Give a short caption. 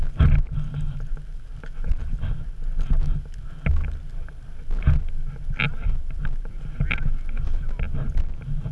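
Wind buffeting the microphone of a pole-held action camera, a steady low rumble, with irregular crunches and knocks from footsteps and trekking poles in snow.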